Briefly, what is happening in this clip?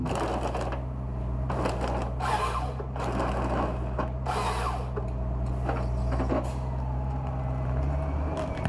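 WF Trac 2460 forestry tractor's engine running steadily while its Log Max 928 harvester head fells and processes a tree. Repeated bursts of wood cracking and snapping come as the stem is fed through the head and its limbs are stripped off.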